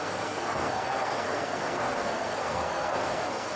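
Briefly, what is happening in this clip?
Vacuum cleaner running steadily, its even rushing whoosh of motor and airflow used as white noise, with a faint steady hum underneath and a few small knocks.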